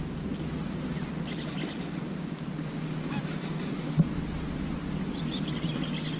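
Spinning reel being cranked steadily on a lure retrieve, with one sharp click a little past halfway.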